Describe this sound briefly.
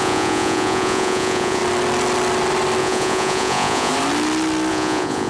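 Fox-body Mustang drag car doing a burnout: the engine climbs in revs and is held high while the rear tyres spin.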